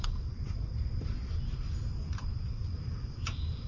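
A few small sharp clicks and taps, the loudest about three and a half seconds in, as a pick works at the plastic clip of a coolant temperature sensor behind the engine. A steady high insect buzz runs underneath.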